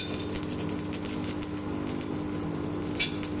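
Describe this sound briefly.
Stick (arc) welding on a steel frame.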